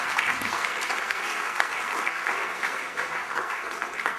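Audience applauding, a dense steady clapping that cuts off suddenly near the end.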